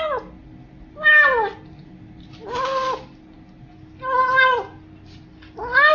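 A kitten meows five times while eating, about once every second and a half. Each meow falls in pitch at its end, and the last one is the longest.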